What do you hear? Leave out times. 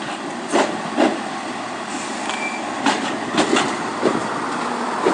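Greater Anglia Class 170 Turbostar diesel multiple unit coming in and running past along the platform.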